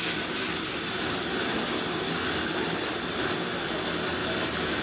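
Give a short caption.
Automatic chapati-making machine running with a steady mechanical hum and a few faint clicks.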